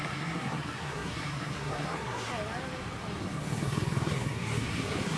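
Steady engine hum of nearby road traffic, a low motor drone that grows louder about halfway through.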